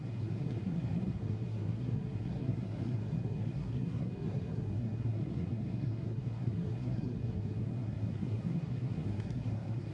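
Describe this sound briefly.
Boeing 777-300ER cabin noise on approach with flaps extended: the GE90 engines and airflow make a steady low rumble, with a thin steady whine over it.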